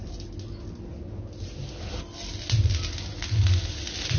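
Oiled whole aubergines starting to sizzle on a hot electric grill plate: a faint hiss with scattered crackles sets in about two seconds in. Three soft low thumps come from the aubergines being handled and set down on the plate.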